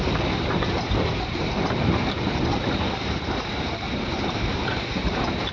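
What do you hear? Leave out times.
Narrow-gauge steam tank locomotive running slowly, heard from on board: a steady mix of running-gear and wheel-on-rail rattle with steam hiss.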